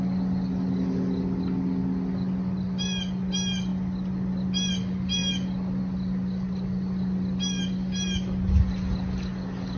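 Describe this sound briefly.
A bird calling in short double notes.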